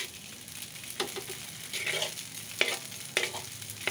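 Metal spatula scraping and knocking against a wok in strokes roughly a second apart, over the steady sizzle of noodles frying in oil.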